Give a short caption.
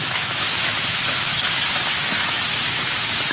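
Steady light rain falling, with scattered sharper drips.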